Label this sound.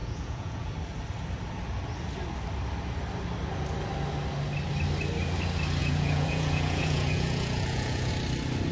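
vehicle engine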